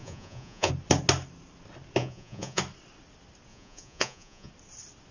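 Sharp, irregular clicks and taps of gel crayon tubes and their plastic lids being handled and set down, about seven in all, several close together in the first three seconds and a last one a little after four seconds.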